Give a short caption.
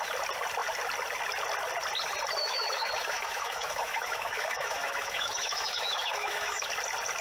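A stream of running water trickling steadily.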